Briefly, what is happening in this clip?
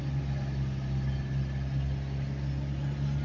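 A car's engine and road noise heard from inside the cabin while driving, a steady low hum.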